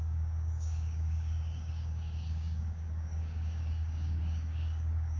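Insects chirping in a steady high-pitched chorus, with repeated softer pulses beneath, over a steady low hum.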